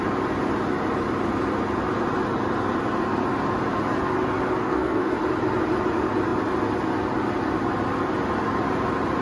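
A steady machine noise holding one level throughout, a dense hiss with faint held hums and no rhythm.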